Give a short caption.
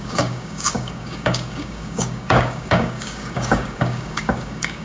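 Close-up eating: crunchy fried snacks bitten and chewed in loud clusters of crunches.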